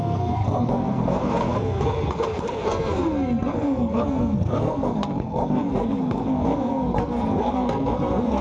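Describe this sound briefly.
Several motorcycle engines running at low speed, with bikes revving, as a motorcycle rolls slowly through a crowd of other bikes.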